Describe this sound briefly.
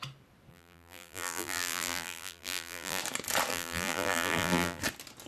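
Foil wrapper of a Topps Match Attax card packet crinkling and tearing as it is opened by hand.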